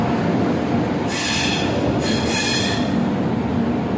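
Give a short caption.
Passenger coaches of an arriving express train rolling slowly past.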